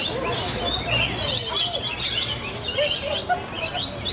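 A flock of lorikeets chattering: a dense, continuous mix of short, high chirps and squeaky calls overlapping one another.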